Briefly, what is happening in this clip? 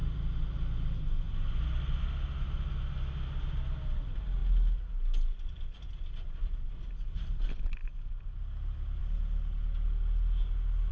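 Case 580 backhoe's engine running steadily under load, heard from inside the cab while it pushes snow with a front-mounted plow blade, its pitch rising and falling.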